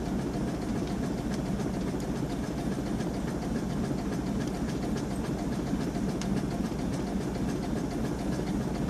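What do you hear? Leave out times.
The steam launch Consuta's steam engine running steadily under way, a rapid, even beat.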